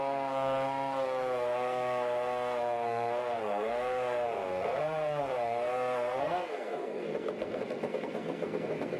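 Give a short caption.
Modified Stihl MS661 two-stroke chainsaw on a chainsaw mill running at high speed, its pitch dipping and rising.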